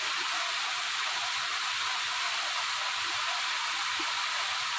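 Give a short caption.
Waterfall: a steady, unbroken hiss of rushing water, mostly high and airy with almost no low rumble.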